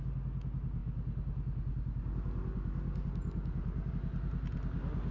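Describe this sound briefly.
Wind buffeting the microphone and road rumble while riding a Dualtron Victor electric scooter.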